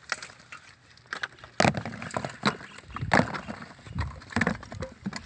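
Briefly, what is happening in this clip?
Dry coconut shell halves clacking and knocking as they are handled and sorted by hand, in irregular short clicks.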